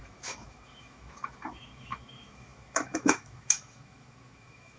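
A few light, sharp clicks and taps of small hard objects being handled, with a quick group of three about three seconds in, over quiet room tone.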